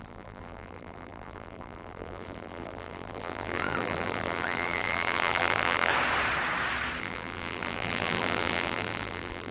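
Boat-wake waves washing in over a pebble riverbank, swelling about three and a half seconds in and surging again near the end, with the faint steady run of a small motorboat's engine.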